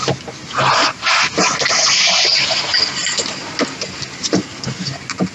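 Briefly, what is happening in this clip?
Serving twine and a wooden serving mallet being worked around a parcelled rope: soft rubbing and scraping of the cord in a few short spells, with scattered light clicks and knocks of handling.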